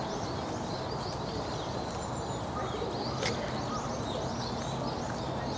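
Many small birds chirping in quick, repeated notes over a steady low background murmur of the outdoor garden, with one sharp click about halfway through.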